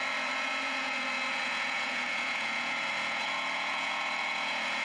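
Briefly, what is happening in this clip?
Suzuki Gladius 650 V-twin motorcycle engine running under way, heard through a helmet-mounted camera.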